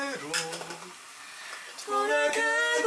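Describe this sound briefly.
A woman and a man singing a short tune in turn, with held notes.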